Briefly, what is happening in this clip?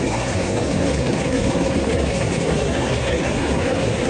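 Commercial gas wok burner running full blast with a steady loud roar, under an iron wok of chicken that sizzles and bubbles in its sauce as it is stir-fried.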